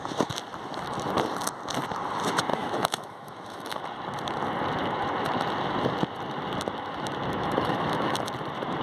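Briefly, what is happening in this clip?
Motorcycle riding on wet streets in light rain: engine and tyre hiss on the wet road, mixed with wind and raindrops on the microphone that give many scattered sharp ticks and an uneven, rising and falling level.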